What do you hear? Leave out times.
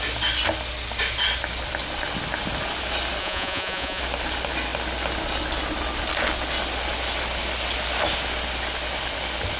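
Steady hiss of a wok's gas burner and steam.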